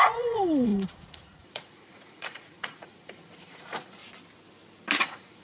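A short vocal cry falling in pitch near the start, then faint light taps and rustles of a cat pawing at photos pinned to a cork board, with one louder brief knock about four and a half seconds in.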